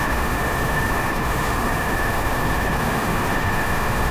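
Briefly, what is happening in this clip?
Steady low rumbling background noise, with two faint steady high-pitched tones held above it; the loudness swells and dips gently.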